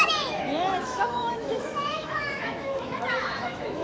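A young child's high-pitched voice calling out, loudest right at the start, followed by more child chatter and voices.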